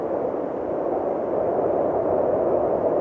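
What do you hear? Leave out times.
Ambient soundtrack of a light-and-sound installation: a steady, muffled rushing noise like wind that swells and eases slowly, with no distinct events.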